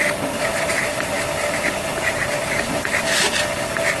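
Blue coloured pencil scratching faintly across paper in short repeated strokes as it shades along an outline.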